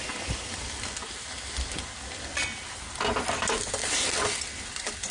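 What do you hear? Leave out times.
Rice sizzling in a steel pan on a portable butane gas stove, over a steady hiss.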